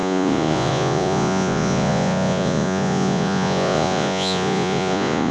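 A vehicle engine revved up and held at steady high revs for about four seconds, then let back down near the end. A brief high chirp sounds about two-thirds of the way through.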